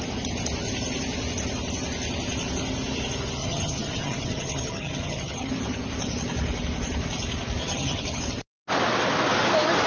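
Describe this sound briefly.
Steady rush of heavy rain and traffic on a flooded street, with vehicles moving through standing water.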